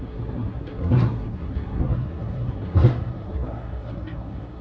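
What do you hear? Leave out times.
Passenger train running, heard from inside the carriage as a steady low rumble.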